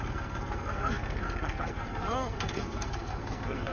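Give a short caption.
Old tractor engine running steadily while the tractor drives slowly along, its firing heard as a rapid, even low pulse.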